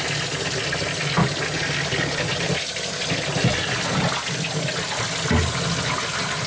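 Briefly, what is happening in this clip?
Tap running hard into a plastic utility sink, the stream splashing onto a plastic pet food bowl as it is scrubbed under the water. A few light knocks come as the bowl is handled.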